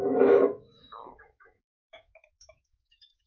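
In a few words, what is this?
glassware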